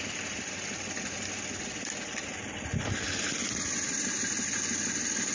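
A steady, low, engine-like drone with a hum. A few sharp clicks and one louder knock about two and a half seconds in come as the camera is moved about.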